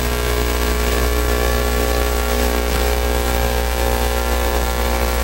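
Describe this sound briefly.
Steady electrical mains hum with hiss.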